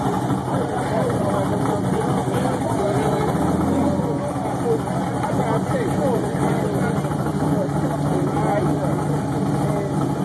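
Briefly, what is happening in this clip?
A car engine idling steadily at a drag strip, with people talking over it.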